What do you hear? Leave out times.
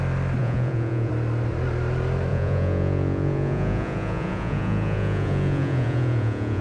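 1999 Suzuki SV650S's 645 cc V-twin engine, heard from on the bike. The revs climb and drop again and again as the throttle is opened and closed.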